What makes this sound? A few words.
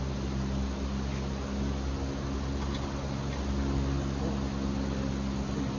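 engine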